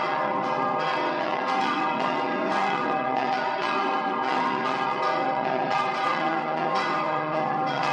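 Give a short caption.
The big swinging church bells of St. Vitus Cathedral, rung by hand from ropes, pealing loudly. Their clappers strike again and again and the strokes overlap, so the ringing hums on without a break.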